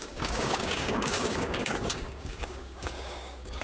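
Knocks and thuds of scrap being shifted and moved aside by hand, with a steady low rumble underneath.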